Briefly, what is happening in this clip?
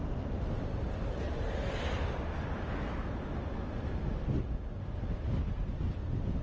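Steady rumble of a car being driven: engine, tyre and wind noise.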